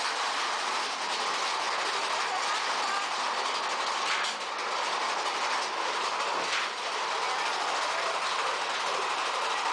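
Big Thunder Mountain mine-train roller coaster cars running along the track, a steady loud rattle and rumble heard from a seat in the train, with a couple of sharper clacks about four and a half and six and a half seconds in.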